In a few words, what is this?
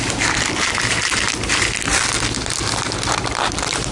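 crinkling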